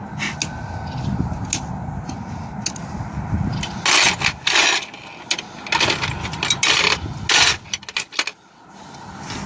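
Metal clinking of a farrier's hand tools and a steel horseshoe at the shoeing tool box: a few light, sharp clicks, then a cluster of louder clanks around the middle.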